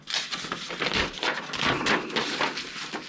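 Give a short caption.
Paper rustling and crinkling as an instruction manual is unfolded and handled: a quick run of crackles.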